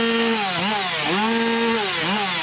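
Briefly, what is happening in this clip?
Husqvarna 550 XP Mark II 50 cc two-stroke chainsaw bucking sawmill slab wood into firewood, its engine revving up and down again and again as cut follows cut.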